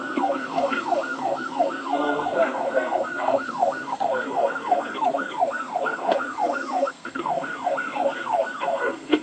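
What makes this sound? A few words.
siren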